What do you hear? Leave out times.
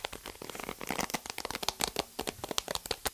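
Close-miked scratching and plucking of a hairbrush's plastic bristles, with fingertips run over the bristles and the brush rubbed on a foam microphone windscreen. It comes as dense bursts of fast crackly scratches.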